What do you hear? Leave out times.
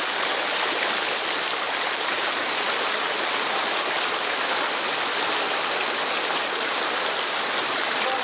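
A stream rushing over rocks: a steady, even rush of running water with no let-up.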